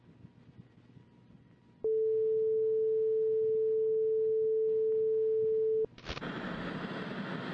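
A steady single-pitch test-card tone, as once broadcast with a TV test pattern, starts about one and a half seconds in, holds for about four seconds and cuts off abruptly. It is followed by loud, hissing TV static.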